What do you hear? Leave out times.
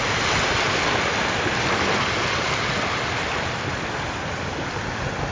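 A steady rushing noise, like surf or wind, slowly fading.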